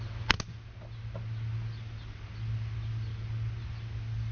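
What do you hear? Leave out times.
A steady low hum.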